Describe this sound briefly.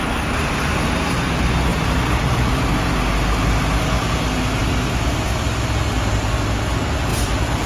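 Road traffic at a station bus rotary, with buses and cars running.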